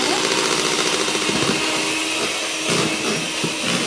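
Electric hand mixer running steadily, its beaters whipping eggs, sugar and SP emulsifier into a thick, pale sponge-cake batter in a bowl.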